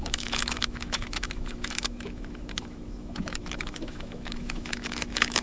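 Rapid irregular clicking and crinkling as hands handle small fishing tackle close to the microphone, over a steady low electric hum.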